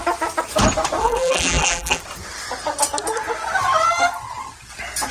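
Hens clucking in a coop, with a couple of sharp knocks about one and a half seconds in.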